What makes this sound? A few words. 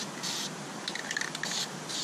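spray can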